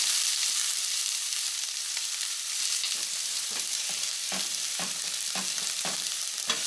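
Chorizo and diced onion frying in two pans, a steady sizzle, the onion in olive oil. From about two and a half seconds in, a wooden spoon stirring the chorizo knocks against its skillet about two times a second.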